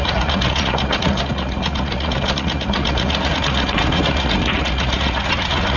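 Electric anchor windlass running the anchor chain, a steady motor whine under a rapid, even clicking as the chain links pass over the gypsy.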